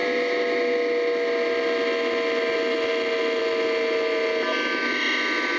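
Bombardier Talent 2's IGBT VVVF traction inverter whining in synchronous pulse modulation over a steady hiss. Its tones fall slowly as the motors slow. About four and a half seconds in, the pitch steps abruptly to a new set of higher tones as the inverter changes pulse mode.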